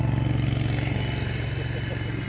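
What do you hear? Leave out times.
Petrol engine of a Spider remote-controlled slope mower running steadily as the machine drives and cuts through tall grass, an even drone with no change in speed.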